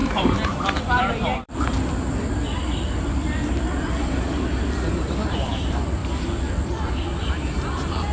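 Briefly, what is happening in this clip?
A skipping rope slapping on a paved path as feet land, a fast run of light clicks.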